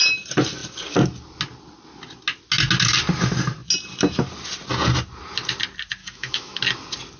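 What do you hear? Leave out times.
Plastic case of a cordless tool battery being handled and fitted together, with scattered clicks and knocks.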